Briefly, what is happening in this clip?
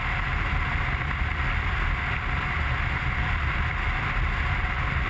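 Steady wind rush with engine and road noise from a motorcycle riding at speed, heard on a camera mounted on the bike.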